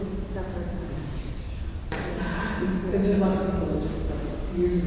in a local modern art gallery, high reflective walls, people talking, footsteps
soundmap international
social ambiences/ listen to the people - in & outdoor nearfield recordings
east 1 avenue, art gallery